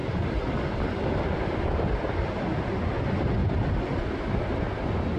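Rough sea surf breaking over shoreline rocks: a loud, steady wash of crashing waves, with wind buffeting the microphone in the low end.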